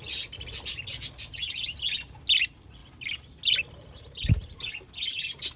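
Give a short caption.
Budgerigars chirping and chattering: a steady stream of short, high chirps from the flock.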